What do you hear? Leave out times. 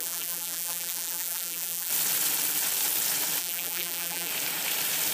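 Water at a rolling boil in a stainless steel pot on a stove: a steady, faint bubbling.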